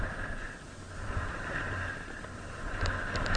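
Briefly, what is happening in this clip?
Skis sliding downhill through snow, a steady hiss with wind rumbling on the camera's microphone.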